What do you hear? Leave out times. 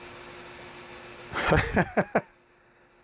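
Steady fan hum and hiss with a faint steady tone, from a 3D printer and its fan-cooled ATX power supply running while the printer preheats.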